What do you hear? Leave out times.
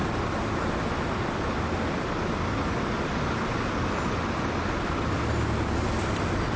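City road traffic: cars, vans and double-decker buses running and moving slowly through a junction. Under the steady noise, a low engine hum from a nearby vehicle swells and fades several times.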